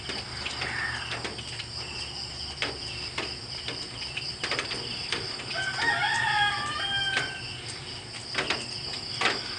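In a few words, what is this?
rooster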